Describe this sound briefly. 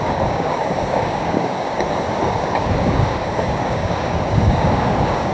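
Hurricane eyewall winds blowing hard and gusting, buffeting the microphone with heavy low rumbles over a steady rushing noise.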